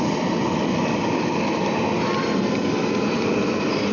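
Steady rushing sound of a high-pressure LPG gas burner burning under a large pot of neem-leaf decoction.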